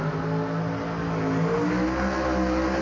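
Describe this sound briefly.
Drag racing car engines at full throttle, very loud.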